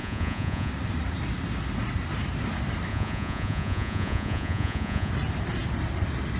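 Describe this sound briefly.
Empty open-top freight wagons (Eas/Eaos/Eanos types) rolling past, their steel wheels running steadily over the rails.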